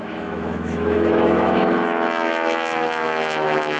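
SNJ-5 Texan's Pratt & Whitney R-1340 nine-cylinder radial engine and propeller droning overhead in aerobatic flight, growing louder about a second in.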